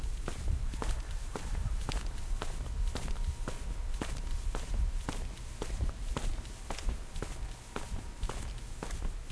FX Footsteps Outside Pavement01
footstep, foot, shoe, foley, walk, walking, steps, step, footsteps, feet